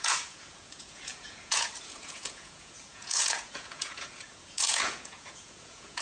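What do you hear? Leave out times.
Small stones and bits of moss and dirt being picked through by hand and put into a small plastic cup: a handful of scattered clicks and short rustles, with quiet between.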